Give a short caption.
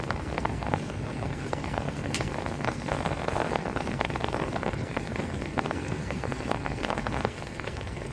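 Steady rain falling on garden plants, a dense even hiss of many small drop hits on leaves and flowers.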